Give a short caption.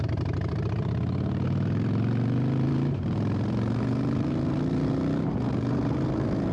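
2007 Harley-Davidson Dyna Super Glide Custom's 1584 cc V-twin through a Vance & Hines exhaust, accelerating up through the gears.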